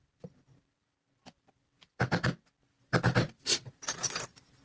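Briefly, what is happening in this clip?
Quick bursts of sharp hammer strikes on leatherworking tools, about four to six taps per burst.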